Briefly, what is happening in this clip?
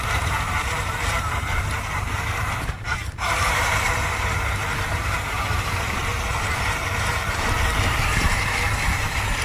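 Radio-controlled Fayee military truck on rubber tracks driving over dirt: a steady whine of its small electric motors and gears, with track and running-gear rattle.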